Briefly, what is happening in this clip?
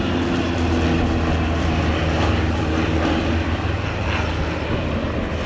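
Propeller engines of an Antonov An-2 biplane, with its nine-cylinder radial engine, and three Aero AT-3 light aircraft flying past in formation. The sound is loud and steady.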